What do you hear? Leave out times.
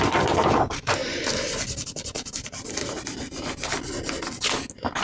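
Hands rubbing and pressing a sheet of scrap paper over a freshly glued paper cut-out, the paper rustling in quick, irregular strokes to stick the glued edges down.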